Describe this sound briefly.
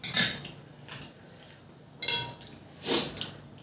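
Scattered clinks and scrapes of stainless-steel plates and bowls as rice is eaten and mixed by hand.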